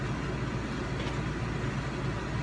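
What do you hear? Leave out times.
Steady low background hum of a small room, with a few faint short clicks scattered through it.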